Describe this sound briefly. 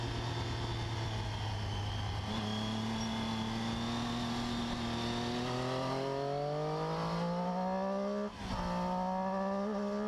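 Triumph Daytona 675's three-cylinder engine at track speed, its note falling and rising again and again as the bike slows for and accelerates out of corners.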